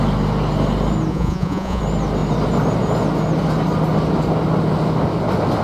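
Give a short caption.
Heavy diesel earthmoving machinery, a bulldozer and dump trucks, running steadily with a low engine drone.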